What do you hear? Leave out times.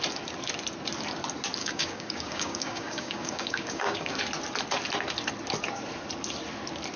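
Silicone spatula stirring a wet batter of grated cassava, grated coconut and condensed milk in a glass bowl: irregular wet squelches and clicks, coming in clusters of quicker strokes.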